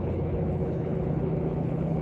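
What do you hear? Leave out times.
Diesel railcar running, heard from inside the car.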